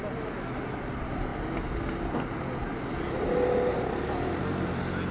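Street traffic and the steady low hum of a heavy engine at roadworks, likely the wheeled excavator or truck, growing louder in the second half. Passers-by talk nearby.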